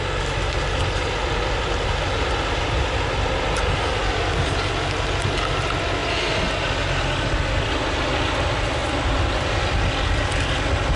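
Distant loaded log truck's engine droning steadily under load as it climbs a dirt hill road, growing slightly louder near the end as it approaches.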